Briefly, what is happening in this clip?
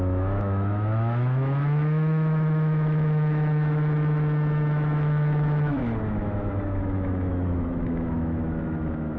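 Honda Gyro Canopy scooter's two-stroke engine running through an aftermarket Moto Repair muffler, heard from the rider's seat while riding.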